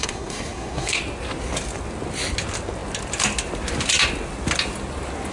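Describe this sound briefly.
Footsteps crunching on snow: a handful of sharp crunches at uneven intervals.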